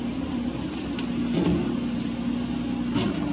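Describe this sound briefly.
Toyota Dyna 130HT dump truck's diesel engine running steadily as the truck creeps along slowly, with scattered light clanks and rattles from the truck.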